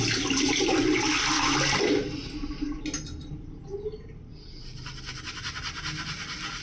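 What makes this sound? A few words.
water tap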